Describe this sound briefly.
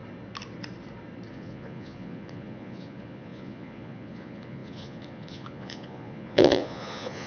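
Small metal paintball-marker regulator parts handled and unscrewed by hand.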